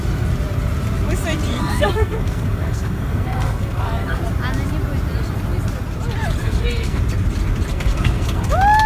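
Steady low rumble of an airliner cabin, with passengers chattering quietly. A woman's voice rings out loud and high near the end.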